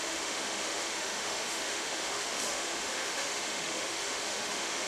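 Steady, even rushing noise of a fan or ventilation running, with no distinct knocks or clinks over it.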